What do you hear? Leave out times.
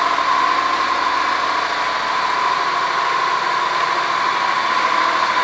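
A 2015 Honda CTX700 DCT's parallel-twin engine being started: a few light switch clicks.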